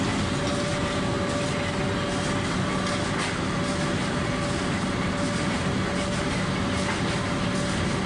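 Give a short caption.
Inline flexo printer slotter for corrugated carton boxes running: a steady mechanical hum with a constant whine and a quick, uneven clatter of clicks over it.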